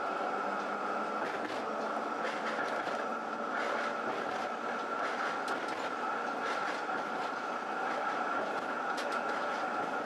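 Melbourne tram running along street track: a steady rumble of wheels on rail with a constant high-pitched tone and a few scattered clicks.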